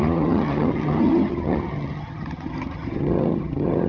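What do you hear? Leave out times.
Yamaha YZ250F four-stroke single-cylinder motocross bike engine heard on board while riding, its pitch rising and falling over and over with throttle and gear changes.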